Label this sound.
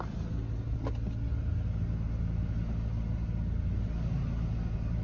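truck engine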